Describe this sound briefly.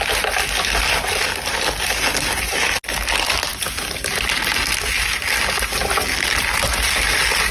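Reformed gym chalk being crushed and crumbled by hand in water: dense, continuous crunching and crackling that cuts out briefly a few times.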